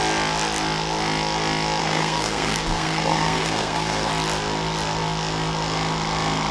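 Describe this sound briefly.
Handheld percussion massage gun running steadily, its motor humming as the head is worked against the muscles of the back of the leg.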